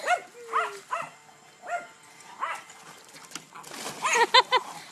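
A dog barking in short, high-pitched barks, about eight in all, with several in quick succession about four seconds in, while dogs splash in a plastic kiddie pool.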